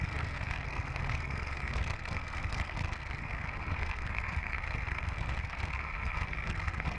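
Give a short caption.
Bambino kart's small two-stroke engine running hard under race conditions, heard close from onboard, with a steady dense sound and engine tones shifting slightly in pitch.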